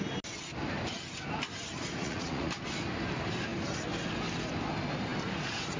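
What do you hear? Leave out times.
Busy street-stall din: steady traffic and background voices, with occasional sharp clinks of a steel spatula on a flat griddle.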